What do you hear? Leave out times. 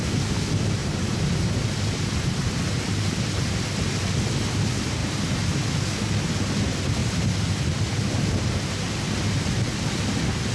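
Steady low rumble of a powerboat running underway, mixed with wind buffeting the microphone.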